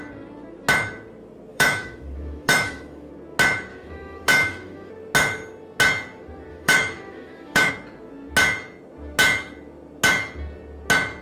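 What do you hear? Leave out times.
Cross-peen hammer, struck with its peen, drawing out a red-hot steel axe blade on an anvil. A few quick light taps open it.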